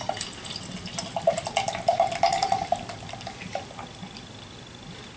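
Hazy pale ale poured from a can into a glass: the beer gurgles out of the can's opening in uneven pulses, loudest midway, and the pour dies away about three and a half seconds in.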